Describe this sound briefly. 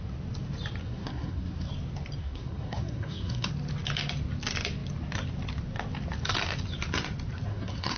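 German Shepherd mix chewing and crunching raw dog food.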